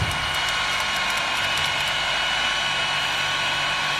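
Corded electric knife running steadily with a high-pitched motor whine and hiss as it cuts through mattress foam.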